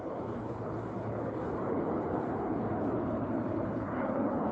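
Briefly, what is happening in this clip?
Four-engine Boeing 747-400 freighter climbing out after takeoff and passing directly overhead.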